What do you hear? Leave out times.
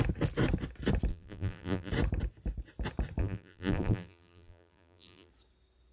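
Close handling noise: crinkling and rustling of a sheet and clothing against the microphone, coming in irregular bursts with a few sharp knocks.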